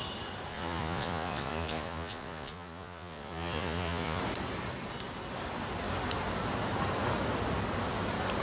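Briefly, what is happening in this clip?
Steady road traffic noise.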